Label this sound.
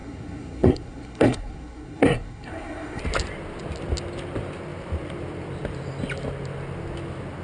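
handling noise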